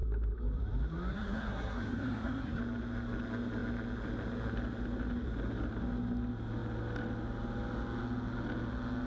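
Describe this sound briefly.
Microlight trike's engine and pusher propeller opening up to full power.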